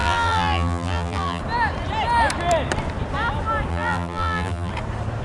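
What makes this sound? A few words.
shouting voices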